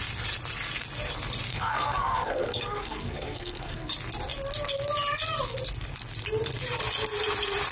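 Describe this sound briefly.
Banana blossom and ground pork torta batter frying in hot oil in a metal wok: a steady crackling sizzle.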